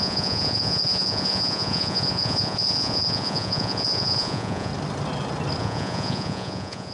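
Low, steady hum from a distant cruise ship and dock machinery across the water, with a high, pulsing chirr above it that stops about two-thirds of the way through. The sound fades out near the end.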